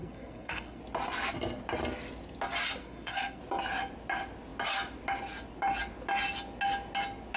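Wooden spoon scraping and tapping across a nonstick skillet as diced sautéed vegetables are pushed off it into a pot, in repeated short strokes. The strokes come faster and more evenly from about halfway, about two or three a second, many with a brief ringing note from the pan.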